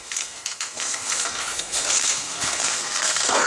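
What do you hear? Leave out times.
Wrapping paper crinkling and tearing as a present is pulled open.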